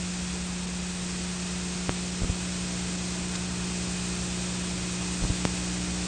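Background noise from an old videotape transfer: a steady hiss with a low electrical hum beneath it, and a few faint clicks.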